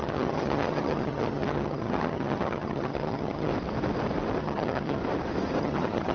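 Wind buffeting the microphone at a moving train's window, over the steady running noise of the passenger coach on the track.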